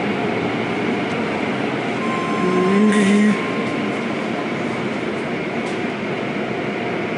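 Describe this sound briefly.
Automatic tunnel car wash running: spinning cloth brushes and water spray make a steady rushing noise, heard through the glass of a viewing window.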